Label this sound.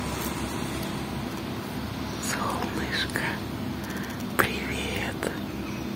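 whisper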